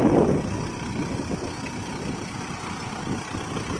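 A 2007 Jeep Grand Cherokee's 3.0 litre V6 turbo diesel (CRD) idling steadily, heard from outside the vehicle, with a brief louder rush of noise in the first half-second.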